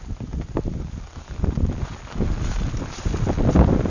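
Strong wind buffeting the microphone in irregular gusts, growing louder toward the end.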